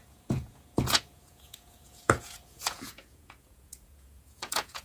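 About half a dozen light, irregular taps and knocks of hands working at a craft desk, handling paper and setting a plastic glue stick down on the cutting mat.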